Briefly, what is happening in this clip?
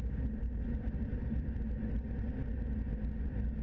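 Steady, loud drone of a John Deere S680 combine heard from inside its cab: the engine and the threshing and harvesting machinery running under load while it harvests corn.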